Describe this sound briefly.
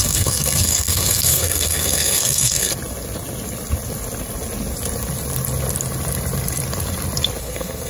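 Battered fritters deep-frying in hot oil: a steady low sizzle and bubbling.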